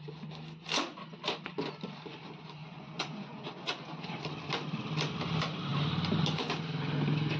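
A knife cutting and working at plastic packing straps on a cardboard box, heard as a series of short sharp clicks and snaps. Under them runs a steady low engine-like hum that grows louder from about four and a half seconds in.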